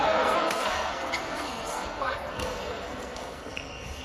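Badminton rally on an indoor court: a sharp racket strike on the shuttlecock a little under a second in and a lighter hit about half a second later, with shoe squeaks on the court mat and a player's voice, echoing in the hall.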